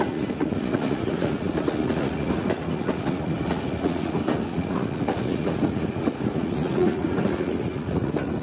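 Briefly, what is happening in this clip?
Pak Business Express passenger train running on the rails, its wheels clattering over rail joints and points as it crosses from the loop line onto the main line: a steady rumble with clickety-clack.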